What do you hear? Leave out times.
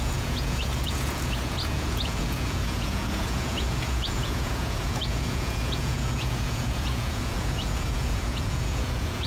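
Three-day-old chicks peeping.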